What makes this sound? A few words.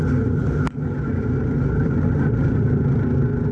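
tractor engine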